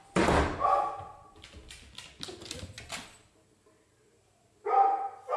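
A door thunks shut about half a second in, followed by a few sharp knocks or clicks. A dog barks at the start and again near the end.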